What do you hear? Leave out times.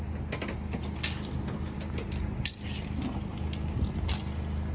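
Irregular sharp metallic ticks and clinks over a steady low hum.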